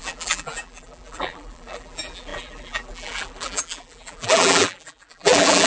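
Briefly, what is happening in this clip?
Metal clanking and scraping as a semi truck's driveline is worked up onto the rear axle's input yoke.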